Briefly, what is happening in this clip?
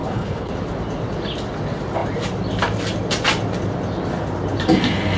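A few sharp clicks.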